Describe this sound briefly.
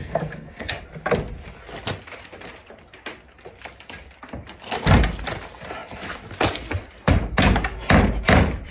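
Sledgehammer blows driving a pressure-treated 6x6 sill into place, heard as clusters of heavy thuds.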